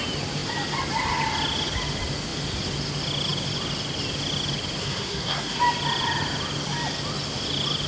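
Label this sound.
rooster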